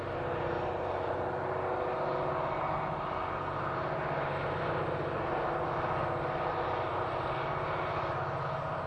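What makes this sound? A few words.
freight train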